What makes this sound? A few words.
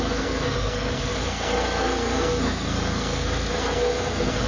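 reciprocating saw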